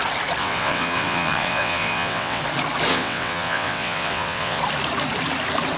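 Shallow rocky stream running over stones: a steady wash of flowing water.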